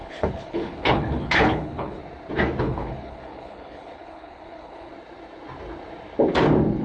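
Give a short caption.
Drawers and cabinet doors of a workbench being opened and shut.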